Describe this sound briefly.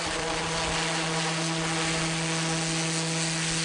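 Eurocopter X3 hybrid helicopter's twin turboshaft engines, main rotor and side-mounted propellers running, heard across several edited shots with steady tones and a rushing noise.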